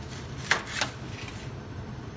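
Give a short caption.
Bread loaves being handled on a hot oven deck: a few short scrapes and knocks.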